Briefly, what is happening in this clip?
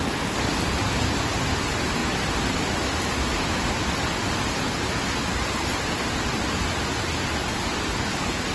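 Heavy rain falling steadily, an even hiss with no thunder in it.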